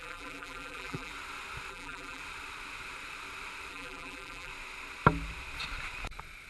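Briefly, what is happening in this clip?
Steady rushing of a small waterfall pouring into a rocky stream.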